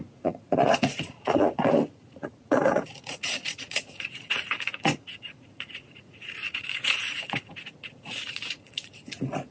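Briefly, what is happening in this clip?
Scissors cutting through paper pattern pieces: a faint, irregular run of snips with paper rustling and handling between the cuts.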